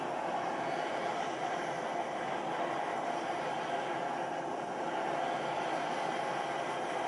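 Gas torch burner firing a small firebrick forge, a steady, even rushing noise as a knife blade is heated for hardening.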